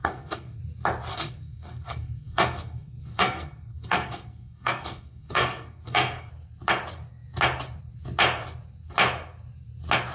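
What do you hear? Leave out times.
Kitchen knife chopping raw belly fat on a hard cutting board.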